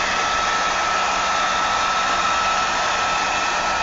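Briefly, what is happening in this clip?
Hand-held hair dryer blowing steadily with a faint whine.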